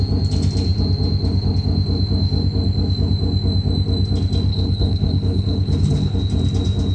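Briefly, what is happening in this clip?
Stage soundtrack of a steady low rumble with fast, even pulsing, like a train running, under a thin high tone that slowly sinks in pitch.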